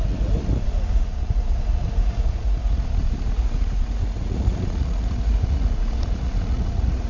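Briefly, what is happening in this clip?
Wind noise buffeting a helmet-mounted microphone on a large adventure motorcycle at road speed, with the engine running underneath.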